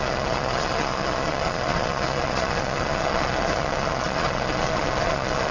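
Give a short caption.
Vehicle engine idling steadily, with an even, unbroken running sound.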